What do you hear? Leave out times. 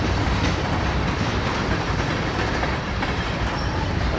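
Tank cars of a long freight train rolling steadily past, a continuous rumble of steel wheels on rail.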